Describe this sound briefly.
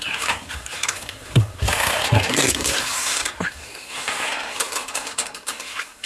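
Handling noises at wooden rabbit hutches.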